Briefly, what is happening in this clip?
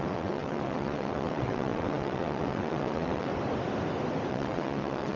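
Steady, even rushing of sea surf mixed with wind, with no single sound standing out.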